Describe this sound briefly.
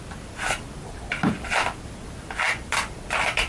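A toy sword being swung and handled, making about ten short swishing or rustling noises at uneven intervals.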